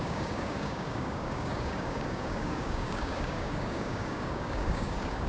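Steady rush of wind on the microphone over choppy river water slapping around a kayak.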